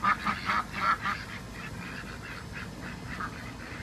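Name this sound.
duckling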